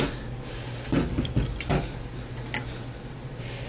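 A few sharp metal clicks and clinks at irregular spacing as the maglock's steel armature plate is handled against the magnet's aluminium housing, the loudest at the very start and another near the end.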